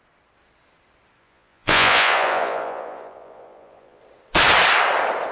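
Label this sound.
rifle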